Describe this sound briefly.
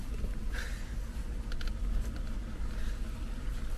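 1999 Chevy Astro/GMC Safari van's 4.3-litre V6 engine running at low speed as the van creeps over a rocky trail.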